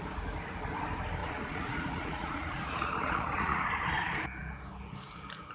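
Road traffic passing close by: the engine and tyre noise of cars and motorbikes going past. The noise swells toward the middle and then cuts off suddenly about four seconds in.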